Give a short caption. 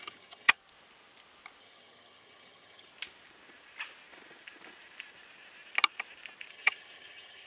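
Steady, high-pitched insect drone, typical of tropical cicadas or crickets, running without a break. A few sharp clicks and knocks cut through it.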